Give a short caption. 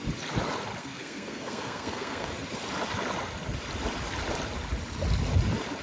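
Small waves lapping on a gravel lakeshore, a steady rushing wash with wind buffeting the microphone at times.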